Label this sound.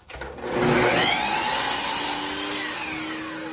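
miter saw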